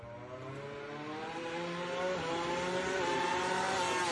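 A racing engine accelerating hard, rising in pitch with two brief dips, then falling away sharply near the end as it comes off the throttle.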